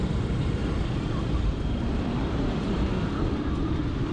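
Steady street traffic noise with a rough low rumble, heard from a moving bicycle, with no single event standing out.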